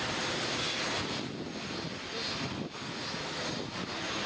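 Steady noise of heavy traffic on a multi-lane highway just below, cars and taxis passing continuously with tyre and engine noise, dipping briefly about three seconds in.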